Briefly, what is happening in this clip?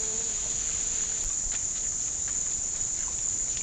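Insects buzzing in a steady, high, unbroken drone.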